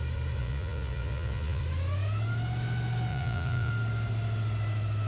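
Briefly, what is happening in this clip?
Tour boat's motor running under way.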